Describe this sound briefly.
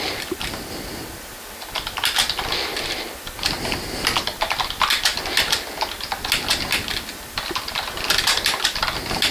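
Computer keyboard being typed on in short bursts of keystrokes, with brief pauses between the bursts.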